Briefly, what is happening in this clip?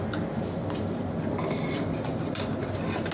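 Small clicks, taps and brief scrapes from a circuit board and bench tools being handled, over a steady faint hum.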